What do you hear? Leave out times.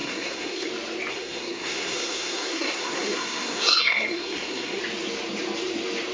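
Bathroom sink tap running steadily as a young kitten is rinsed under it.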